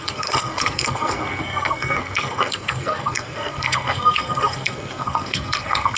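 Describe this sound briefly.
Close-up eating sounds of people chewing rice and fried chicken eaten by hand.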